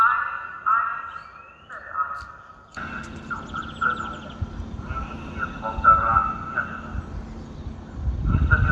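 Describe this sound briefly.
Fire-brigade van's roof loudspeaker broadcasting a coronavirus warning announcement: an amplified voice in short phrases, tinny and narrow-sounding.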